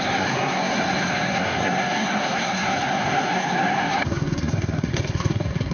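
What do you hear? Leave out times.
Onion harvesting machine running, a steady hum with a high whine as its roller conveyor carries onions.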